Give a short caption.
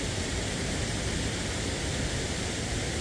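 Waterfall.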